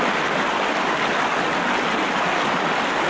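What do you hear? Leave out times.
Rushing river water, a steady, even hiss-like roar with little deep rumble.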